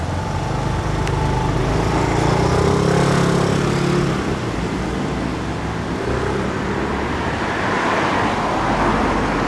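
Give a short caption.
1970 Kawasaki 650-W1SA's parallel-twin engine running, with its pitch rising and falling repeatedly as it is revved.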